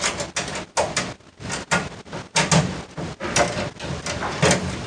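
Irregular small clicks, ticks and scrapes of stiff copper ground wires being handled and pushed into a terminal on the bar of a metal breaker sub panel. Two louder knocks come about two and a half and four and a half seconds in.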